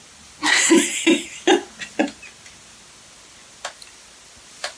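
A woman laughing: a short burst of about four laughs, starting about a second in, then a few faint clicks near the end.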